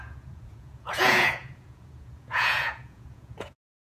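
A man's loud, breathy stage whisper: three short whispered bursts about a second and a half apart. The sound then cuts off to silence near the end.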